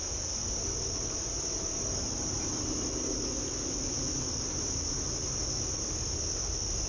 Soundscapes > Nature
AMBSwmp-Summer early morning marshland, Oyster Bay, crickets, birds, 6AM QCF Gulf Shores Alabama Zoom H2n Surround Binaural Mixdown
Dawn in Marsh leading to Oyster Bay, Alabama, summer, birds, insects, crickets, morning.
birds, field-recording, morning, summer, nature, crickets, marshland